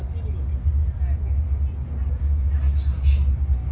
Huashan Road, Shanghai - Line 11 (Shanghai Metro)
from Jiaotong University Station to Xujiahui station, Walking through the subway station, Binaural recording, Zoom H6+ Soundman OKM II
Shanghai, China